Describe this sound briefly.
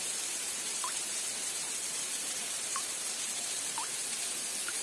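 Steady rain falling, an even hiss.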